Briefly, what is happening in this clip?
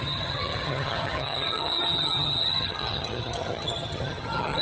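Basketball dribbling on a hardwood gym floor, with voices echoing in a large hall. A thin high tone sounds a few times.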